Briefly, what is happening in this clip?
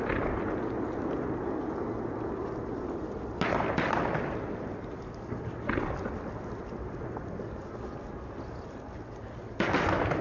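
Fireworks shells bursting overhead: sharp bangs that fade out in a rumble.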